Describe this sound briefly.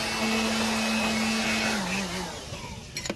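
Light metallic taps and clicks as a thin metal strip picks cast aluminium parts out of a sand mould.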